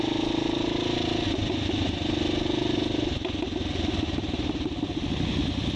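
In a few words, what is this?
motorcycle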